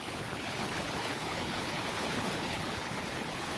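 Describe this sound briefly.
Steady rushing noise, loud and even throughout, with a few brief rustles as banana leaves are handled.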